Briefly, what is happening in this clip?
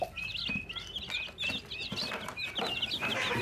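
A brood of newly hatched chicks peeping shrilly and without pause.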